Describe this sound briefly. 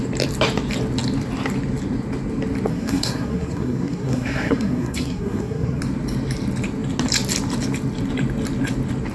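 Close-up chewing and biting of instant noodles and pan-fried dumplings.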